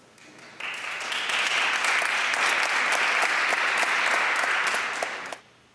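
Audience applause, a dense patter of many hands clapping. It starts about half a second in and cuts off abruptly near the end.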